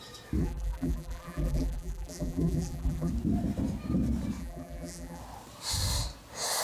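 Whiteboard marker writing on a whiteboard, its strokes making soft low knocks against the board, then two loud breaths through the nose near the end.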